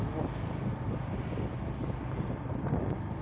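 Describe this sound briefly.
Steady low engine drone of vehicles on the move, with wind rushing over the microphone.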